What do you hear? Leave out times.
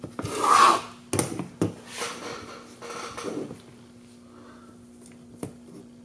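Small hardware and tools being handled on a workbench while a frame standoff is fitted with small screws: scattered light clicks and knocks.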